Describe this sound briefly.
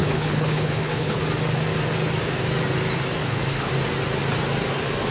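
A motor's steady low hum over a constant background hiss.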